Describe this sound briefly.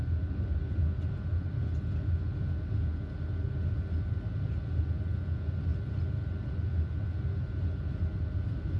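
BB 27000 electric locomotive running along the line, heard from its cab.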